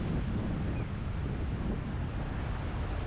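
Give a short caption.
Ocean surf washing onto the beach, with wind buffeting the microphone; a steady, continuous rush of noise with a heavy low rumble.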